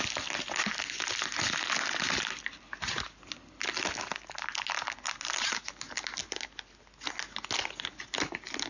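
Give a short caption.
Paper mailing envelope and clear plastic bag being handled and crinkled as a graded coin slab is unwrapped.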